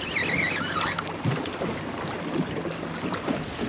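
Wind buffeting the microphone over choppy water slapping against a small fishing boat's hull. A brief wavering high whistle sounds in the first second.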